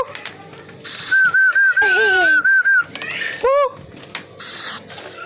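Whistled calls made to lure a tame scops owl back: a short rising-and-falling note, then a loud warbling, trilled whistle for about two seconds, another short note, and a couple of breathy hisses near the end.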